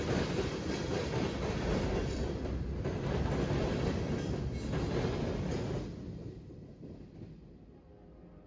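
Freight train cars (tank cars, then open hoppers) rolling past with a steady wheel rumble. The last car goes by about five and a half seconds in and the sound fades away.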